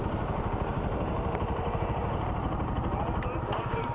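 Bajaj Pulsar NS 200 single-cylinder engine idling steadily with the bike at a standstill, a dense low pulsing rumble.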